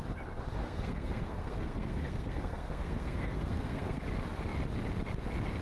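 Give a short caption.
Airstream rushing over the microphone of a camera riding on a model aircraft in flight: loud, steady wind buffeting.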